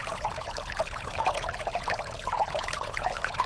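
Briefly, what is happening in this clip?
Small stream running and splashing over rocks and ice-covered stones: a steady, even rush of water, mostly in the mid and high range with little deep rumble.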